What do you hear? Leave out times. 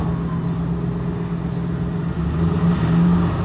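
2005 Ford F350's 5.4 L Triton gas engine running steadily.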